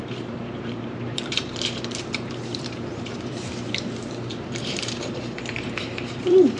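People eating: soft chewing with small wet smacks and clicks, over a steady low hum in the room. A short closed-mouth "mm" comes near the end.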